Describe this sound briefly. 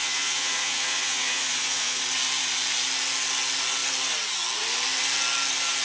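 Angle grinder running with a paint-removal disc, grinding rust and old paint off steel.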